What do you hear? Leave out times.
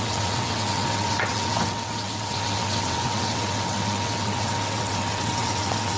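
Steady kitchen hiss with a low hum and a thin high whine, under a few faint taps of a chef's knife on a bamboo chopping board as raw chicken breast is cut into small pieces.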